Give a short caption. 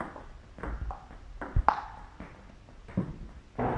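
Table tennis rally: the plastic ball clicks off the bats, one of them faced with a short-pimpled forehand rubber, and bounces on the table in quick, irregular succession. The play is pushes and attacking openings.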